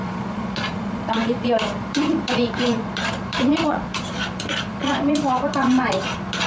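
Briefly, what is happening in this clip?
Spoon scraping and clinking against a clay mortar and a plate as a pounded salad is stirred and scooped out: a quick, irregular run of sharp scrapes and clicks over a steady low hum.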